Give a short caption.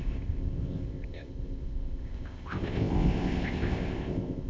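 Airflow buffeting a selfie-stick action camera's microphone in paragliding flight: a loud low rushing that swells and eases in several gusts.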